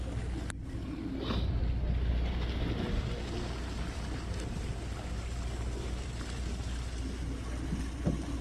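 Water sloshing along a boat's hull, with wind buffeting the microphone over a steady low rumble. A single sharp click about half a second in.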